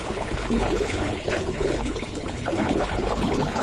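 Water trickling faintly.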